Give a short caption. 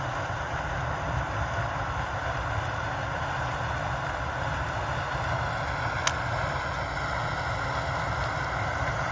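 Combine harvesting corn at a distance.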